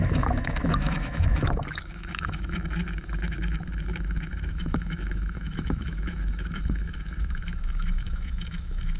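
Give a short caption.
Muffled underwater rumble picked up by a camera submerged in a swimming pool.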